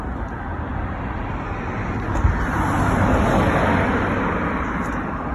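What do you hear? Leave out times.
A car passing by on a street.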